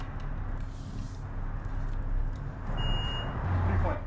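Water level meter beeping once, a steady high tone lasting about half a second, about three seconds in: the probe has touched the water surface in the well. Faint steady background noise under it.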